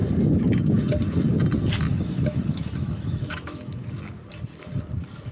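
Wind rumbling on the microphone during a slow ride, dying away about two-thirds of the way through, with a few scattered clicks and rattles.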